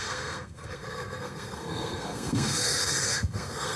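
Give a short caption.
A man crying: ragged, wheezing sobs and gasping breaths come in waves.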